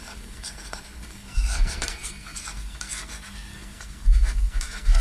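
Felt-tip marker writing words on paper in short scratchy strokes, with low thumps about one and a half seconds in and again near the end.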